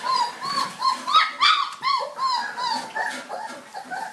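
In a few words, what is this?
puppy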